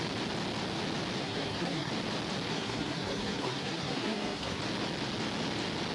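Steady, even hiss with no distinct events: the background noise of an old videotape transfer, with no work sounds heard.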